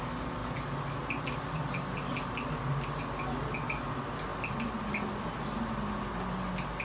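Marker pen writing on a plastic-covered chart, squeaking in many short, irregular high chirps.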